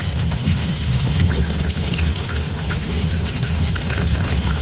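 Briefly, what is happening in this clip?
Steady trickling, running water with fine crackles, unchanging throughout.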